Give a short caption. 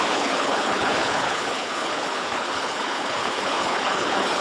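Pacific Ocean surf washing onto the shore.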